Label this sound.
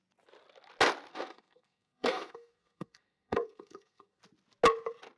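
wood knock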